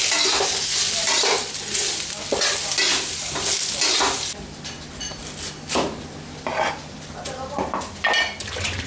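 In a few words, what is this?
wok spatula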